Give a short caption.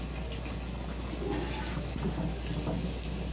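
Pakoras deep-frying in hot oil in an iron kadhai, a steady sizzle, with a few sharp clinks of a metal slotted spoon against the pan as the pieces are turned and lifted out.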